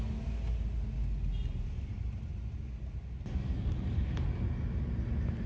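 Car engine and road noise heard from inside the cabin while driving: a steady low rumble and hum. The sound changes abruptly and gets a little louder about three seconds in.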